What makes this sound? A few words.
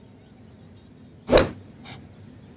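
impact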